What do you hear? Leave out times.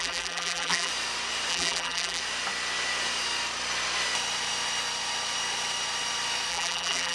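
Lucas portable sawmill's engine running steadily under load as its saw cuts through a large log, a loud, even machine whine that changes tone abruptly a few times.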